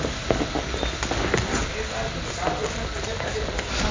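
Soft, irregular footsteps and shuffling on a padded gym mat as two sparring fighters move around each other, with a few light taps.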